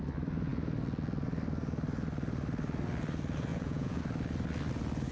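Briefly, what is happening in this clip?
A motor vehicle engine running at a steady drone.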